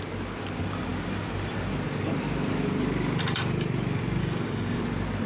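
Steady hum and background noise, with one short sharp click a little under three and a half seconds in as the hair dryer's plastic fan housing is handled and fitted.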